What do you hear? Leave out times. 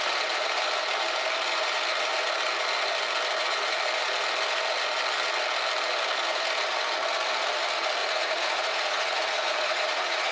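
A few sharp metal clinks and knocks as the brass blank is reset in the lathe chuck.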